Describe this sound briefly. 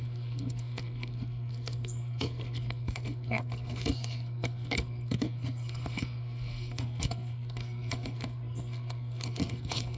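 Cardboard mystery-toy canister being pried and torn open by hand.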